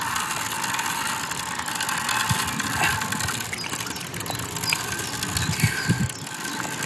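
Fishing reel's drag ratcheting as a hooked sturgeon pulls line off the spool, a run of rapid clicks.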